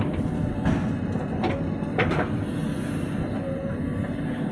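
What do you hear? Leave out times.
Backhoe loader's diesel engine running steadily while its hydraulic arm works the bucket. A few sharp metallic clanks from the bucket and boom come through.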